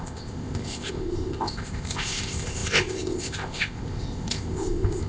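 White plastic fork twirling sauced spaghetti and scraping and tapping on a disposable plate: a scattered run of small faint clicks and scrapes with soft squishing of the noodles.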